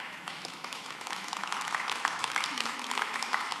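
Audience applauding: a dense patter of many hands clapping that swells slightly toward the end.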